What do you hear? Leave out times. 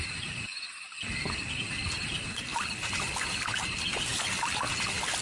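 Night flood ambience: water dripping and trickling, with short chirps and a steady high insect chirring.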